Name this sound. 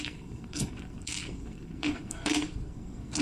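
plastic bricks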